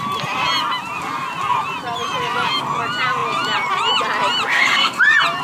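A large flock of gulls calling over one another, many short overlapping cries, with one louder call about five seconds in.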